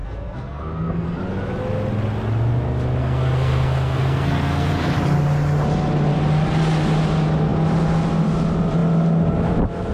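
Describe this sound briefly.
Motorboat engine throttling up.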